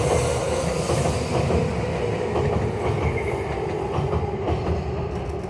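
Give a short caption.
Tobu 10030-series electric train crossing a steel girder railway bridge.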